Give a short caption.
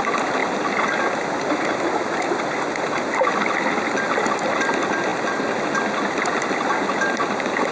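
Underwater ambient noise picked up by a camera in its housing on a coral reef.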